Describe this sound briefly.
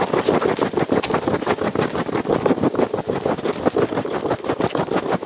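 Footsteps crunching through snow, a steady, dense crackling crunch.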